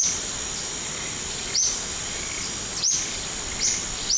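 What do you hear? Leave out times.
Forest ambience.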